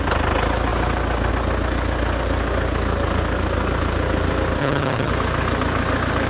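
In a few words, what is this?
tractor engine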